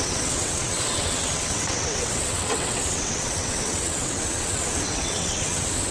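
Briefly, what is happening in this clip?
A chorus of cicadas droning high-pitched and continuously, the pitch rising and falling in a slow, regular cycle, with a few faint snaps, likely twigs under the monkeys.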